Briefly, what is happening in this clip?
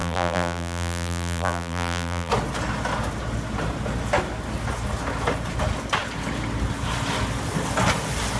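Samsung hydraulic excavator's diesel engine running steadily while its arm tears at a building's roof and wall, with irregular crunches and clanks of breaking material and debris.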